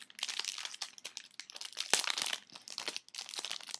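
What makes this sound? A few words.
card pack wrapper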